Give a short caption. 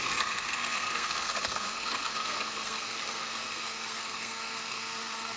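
Countertop blender switching on and running, crushing ice into a watermelon slush.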